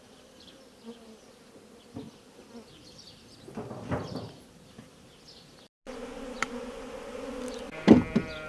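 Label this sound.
honeybees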